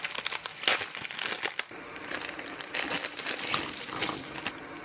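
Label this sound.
seasoning packet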